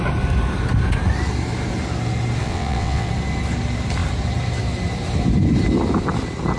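A vehicle engine running steadily, a low even rumble.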